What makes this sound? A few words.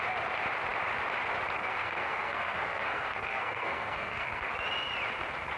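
crowd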